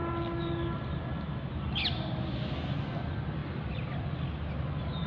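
Birds calling outdoors, with one sharp, loud chirp about two seconds in and a few fainter chirps, over a steady low rumble.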